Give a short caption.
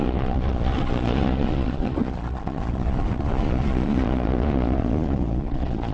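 Heavy wind buffeting on the microphone of a camera carried by a snowboarder riding fast down a groomed piste, with the hiss of the board scraping over the snow swelling and fading in surges through the turns.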